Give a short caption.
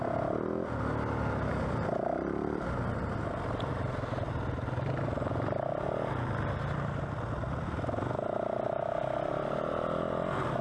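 Yamaha WR450F's single-cylinder four-stroke engine running while the bike is ridden.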